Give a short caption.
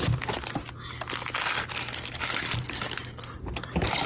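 Crinkling of foil-wrapped 2024 Topps Series One baseball card packs being handled and lifted out of their cardboard hobby box, coming and going.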